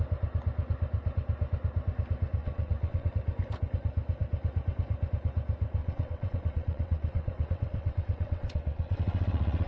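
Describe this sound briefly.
Motorcycle engine idling with a rapid, even putter.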